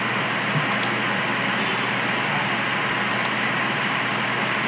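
Steady low hiss of a desk microphone's room tone, with a few faint mouse clicks, about a second in, twice at about three and a half seconds, and near the end.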